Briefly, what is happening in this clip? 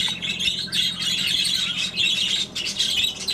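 A flock of budgerigars chattering without pause, a dense stream of rapid chirps and warbles.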